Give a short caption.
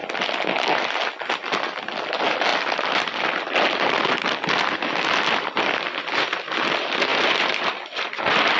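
Plastic packaging being torn open and crinkled by hand: irregular bursts of rustling and crackling, broken by short pauses and a few sharp snaps.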